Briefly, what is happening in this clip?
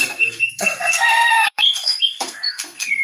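A caged songbird singing: a varied string of short whistled phrases and chirps, broken by fast rattling trills.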